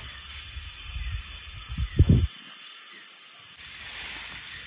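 Steady, high-pitched chorus of forest insects, with a few low dull thumps about two seconds in.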